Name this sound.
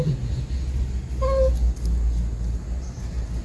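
cat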